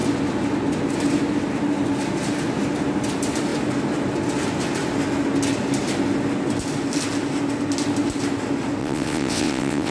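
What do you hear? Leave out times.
Steel coil slitting line running.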